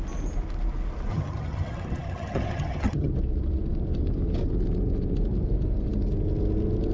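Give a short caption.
Car engine and road rumble heard from inside a moving vehicle, with rain pattering on the windshield.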